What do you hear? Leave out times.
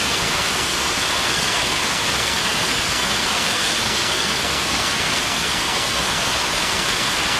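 Waterfall pouring, a steady unbroken rush of falling water.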